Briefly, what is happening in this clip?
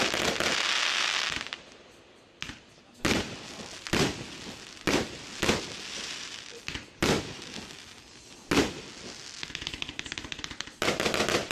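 Triplex TXB099 Pyro Night 264-shot firework cake (20–38 mm tubes) firing.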